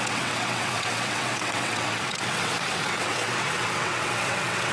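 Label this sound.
mechanical hum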